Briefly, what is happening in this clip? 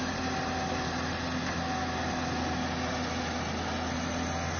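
Diesel engine of a Caterpillar E120B crawler excavator running steadily as the machine digs soil and swings its boom to load a dump truck.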